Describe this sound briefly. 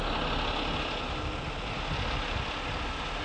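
Heavy rotator tow truck's diesel engine running steadily while it powers the winches lifting a pickup off the embankment.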